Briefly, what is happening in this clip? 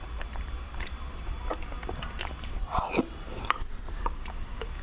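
Close-up mouth sounds of eating a thick, gelatinous starch paste off a wooden spoon.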